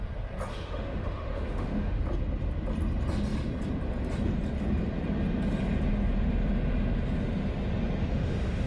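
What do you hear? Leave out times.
Class 69 diesel locomotive 69002, with an EMD 12-710 engine, passing with a train of flat wagons.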